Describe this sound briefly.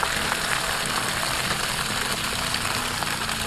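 Steady rush of water pouring out of an open PVC pipe outlet and splashing onto grass.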